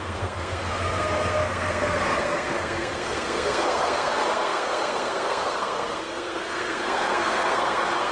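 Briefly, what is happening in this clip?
Electric locomotive hauling a long freight train of double-deck car-transporter wagons past.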